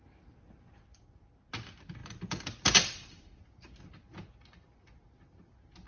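Small metal clicks and taps of a bolt, washers and a lock nut being handled and fitted to the cart's metal frame: a cluster of clicks about one and a half seconds in, with one sharp clink about two and a half seconds in, then a few faint clicks.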